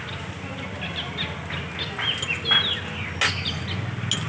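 Small birds chirping, short high chirps repeating many times over a low outdoor hum. One sharp click comes about three and a half seconds in and a fainter one near the end.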